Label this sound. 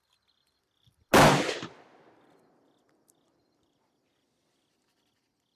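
rifle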